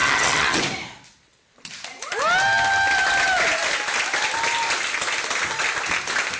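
Step team stomping and clapping in unison, stopping sharply about a second in. After a short hush, audience members let out a long rising cheer, and the crowd claps and cheers.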